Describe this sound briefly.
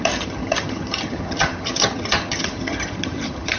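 A small plastic spoon stirring candy batter in a plastic kit tray.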